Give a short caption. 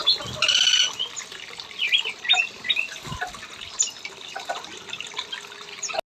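Small songbirds calling.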